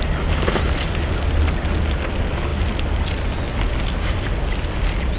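Outdoor ambience: a steady low rumble and hiss, with scattered light crunches and rustles of footsteps in dry wood-chip mulch.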